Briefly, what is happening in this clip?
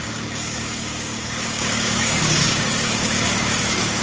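Motorcycle engine running steadily under way, with wind and road noise.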